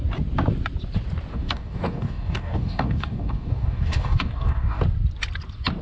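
Irregular clicks and knocks from a kayak's pedal drive as its pedals are worked back and forth by hand, the drive fouled by a hooked fish wrapped around it. Low wind rumble on the microphone runs underneath.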